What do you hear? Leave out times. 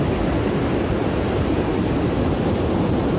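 Ocean surf breaking on the beach, a steady rushing noise, with wind buffeting the microphone.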